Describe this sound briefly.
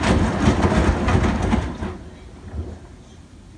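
Front-loading washing machine on a delicates cycle.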